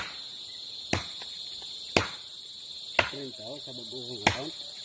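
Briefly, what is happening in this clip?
Steady high-pitched drone of insects.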